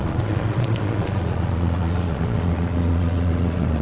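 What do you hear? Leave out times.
Porsche 911's air-cooled flat-six idling steadily, heard from inside the cabin.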